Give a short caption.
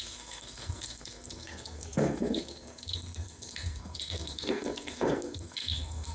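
Batter-coated eggplant slices frying in hot oil in a wok: a steady crackling sizzle. A few short sliding tones sound behind it.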